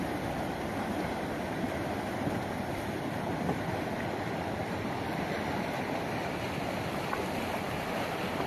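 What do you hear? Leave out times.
Fast mountain river rushing over rocks.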